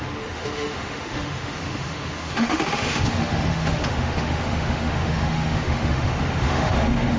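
Injection moulding machine running with a steady low mechanical hum that steps up in level about a third of the way in. A few sharp metal clicks come a little later, as clamp plates and bolts are fitted to the mould.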